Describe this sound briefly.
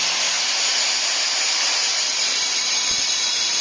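Handheld electric marble cutter cutting a black granite strip.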